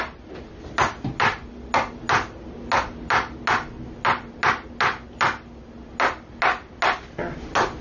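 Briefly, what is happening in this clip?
Tok sen hammer massage.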